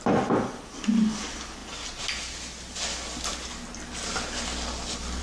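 Someone eating tteokbokki: quiet chewing and mouth sounds, with two sharp knocks close together about half a second in, the loudest sounds here, and a few fainter clicks after.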